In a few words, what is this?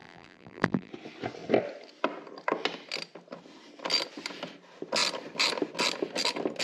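ratchet wrench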